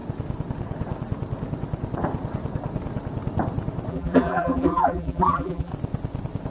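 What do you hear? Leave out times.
A pause in a man's talk on a digitized old cassette recording.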